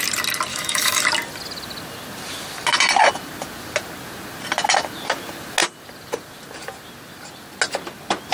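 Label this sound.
water pouring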